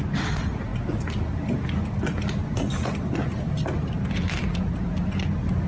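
Kawasaki Zephyr 1100's air-cooled inline-four engine idling steadily, with irregular light clicks over the low hum.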